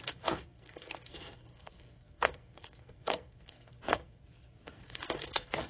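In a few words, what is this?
slime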